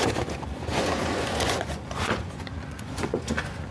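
Cardboard card tray and box contents of a board game being handled and pressed into place: a few soft taps and clicks with faint rustling, the loudest tap a little after two seconds in.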